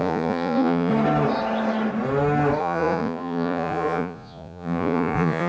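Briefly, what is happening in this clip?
Several cattle mooing over and over, long drawn-out calls that often overlap one another, with a few sharp knocks in between.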